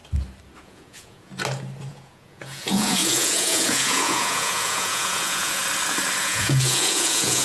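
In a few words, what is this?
water tap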